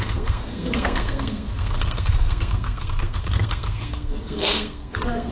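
Typing on a computer keyboard: a run of uneven key clicks, with a short noisy burst about four and a half seconds in.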